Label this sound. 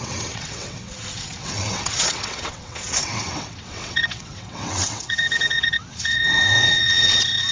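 metal detector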